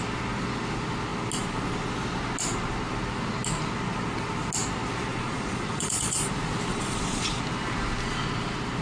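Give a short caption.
Scattered clicks of a computer mouse, about a dozen in all.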